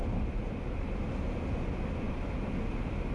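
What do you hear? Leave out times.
Steady road and wind noise from a car driving at expressway speed: a continuous low rumble with a faint steady hum, and no distinct events.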